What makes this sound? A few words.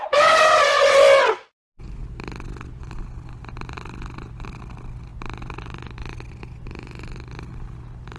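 animal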